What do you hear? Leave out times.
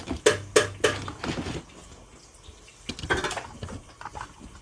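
Clicks and clatter of a screwdriver working on screws inside an open plastic power outlet strip.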